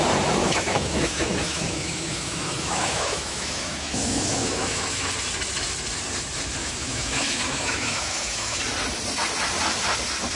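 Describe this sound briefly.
Pressure washer jet spraying against a car's underbody and wheel: a steady hiss of high-pressure water striking the car.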